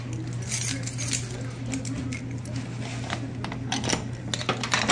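Light clicks and metallic clinks of small objects being handled, over a steady low hum in the room and faint voices.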